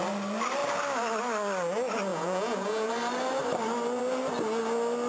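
Rally car taking a hairpin, its engine pitch dipping and rising several times as it brakes, slides round and changes gear, then climbing steadily as it accelerates away. The sound cuts off abruptly near the end.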